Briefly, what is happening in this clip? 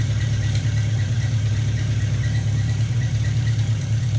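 Farmall Cub's four-cylinder flathead engine idling steadily on its first test run after a rebuild with new piston rings and head gasket.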